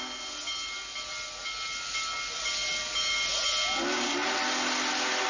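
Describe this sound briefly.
Union Pacific Big Boy 4014's steam whistle blowing a long chord of several notes at once over a hiss of steam.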